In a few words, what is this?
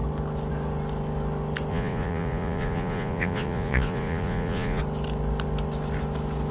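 scissors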